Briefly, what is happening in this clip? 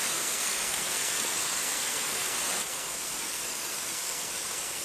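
Small waterfall splashing steadily into a plunge pool, a continuous rush of falling water.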